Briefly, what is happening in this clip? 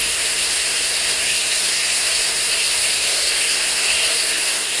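J Perkins Twister micro quadcopter hovering: the steady, high-pitched buzzing whine of its small electric motors and propellers.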